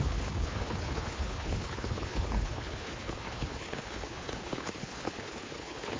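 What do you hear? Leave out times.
Heavy rain pouring steadily.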